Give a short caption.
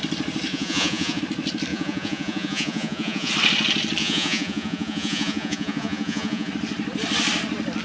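Small diesel engine running steadily with a fast, even chug, as on a site concrete mixer. Short bursts of scraping and crunching from wet concrete being tipped and worked come over it now and then.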